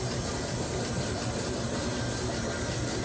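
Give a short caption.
30-ton steam crane ADM 1091/30 moving slowly along the track with its wagon: steam hissing from it over a steady low rumble.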